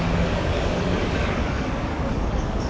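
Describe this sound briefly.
Outdoor city ambience: a steady background hum, typical of distant traffic, with scattered small bird chirps.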